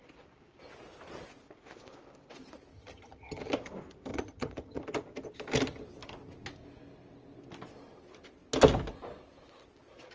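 A door being opened by its metal knob, with a run of clicks, rattles and knocks from the latch and handling, then a single loud thump near the end.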